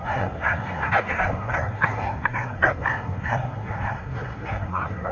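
Several American pit bull terriers barking, yipping and whining, short sharp calls following one another in quick succession and overlapping.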